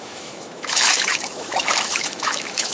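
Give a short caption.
Water splashing and trickling at the side of a kayak in irregular bursts.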